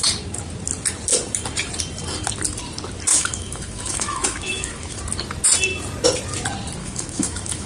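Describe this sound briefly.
A person chewing mouthfuls of katla fish head curry and rice eaten by hand: irregular sharp lip smacks and mouth clicks, a few louder than the rest.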